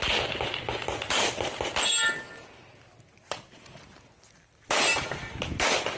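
Pistol shots from a competitor running a practical-shooting stage, fired as quick pairs and singles. Some are followed by a short metallic ring. About halfway through there is a lull of roughly two seconds, broken by one shot.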